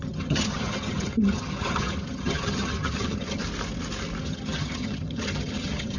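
Crinkling and rustling of something being handled, with two sharp knocks about a second apart near the start.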